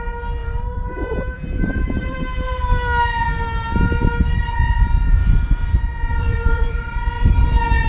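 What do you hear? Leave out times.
Small RC plane's brushless electric motor and propeller whining.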